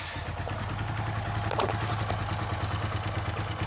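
Motorcycle engine idling steadily on a freshly serviced Tokaido carburettor, with one sharp click about two seconds in.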